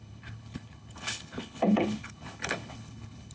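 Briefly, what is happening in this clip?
Tape being pulled off the roll and torn into small pieces, with rustling as it is pressed over the ports of a circuit board and the wires are handled.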